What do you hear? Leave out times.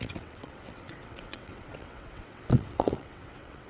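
A few dull thumps on a blue plastic water cooler jug as a small child handles it and knocks on its lid.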